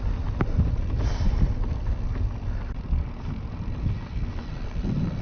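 Wind buffeting the microphone while a mountain bike rolls over a dirt track, a steady fluctuating rumble with the odd click and rattle from the bike. A brief hiss about one and a half seconds in.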